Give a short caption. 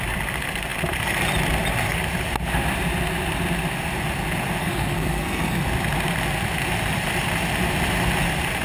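Wind buffeting the camera's microphone during a descent under a round parachute.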